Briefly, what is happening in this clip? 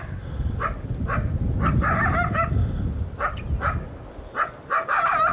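A coyote barking and howling in a series of bending, pitched calls.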